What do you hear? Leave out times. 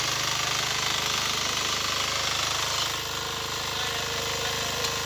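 Kirloskar Mini T 8 hp power weeder's engine running steadily with a fast, even beat while its rotary tines till soil.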